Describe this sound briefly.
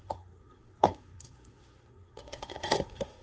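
Small clicks and taps of a metal watch bracelet being handled and closed with its fold-over clasp.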